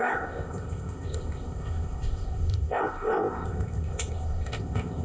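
A dog barking in two short double barks, the second pair about three seconds after the first.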